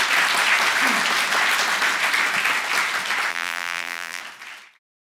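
Conference audience applauding at the end of a talk, many hands clapping steadily, then fading and cutting off about five seconds in.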